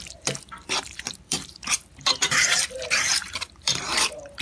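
A spoon stirring a pot of red beans and rice, in irregular strokes with clicks against the pot.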